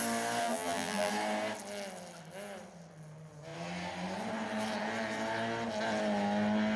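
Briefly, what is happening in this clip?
Rally car engines revved hard through a tight cone-and-tyre slalom, the pitch climbing and dropping sharply again and again with each lift-off, gear change and burst of throttle. A few brief quieter gaps fall between the bursts.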